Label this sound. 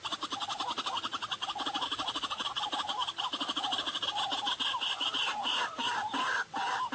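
waterhen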